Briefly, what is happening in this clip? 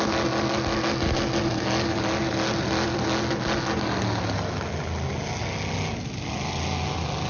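Demolition derby cars' V8 engines revving.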